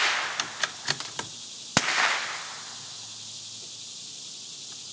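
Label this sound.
rifle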